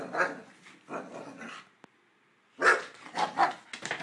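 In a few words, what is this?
dog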